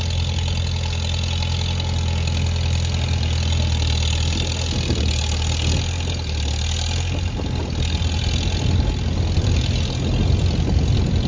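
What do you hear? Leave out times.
1953 Farmall tractor's four-cylinder engine running steadily at an even, low pitch as the tractor grades a driveway with a blade hitched behind.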